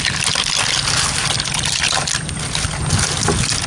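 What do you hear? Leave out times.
Water sloshing and trickling in a plastic basin as hands rub and wash green mussels, the shells clicking against each other in irregular taps.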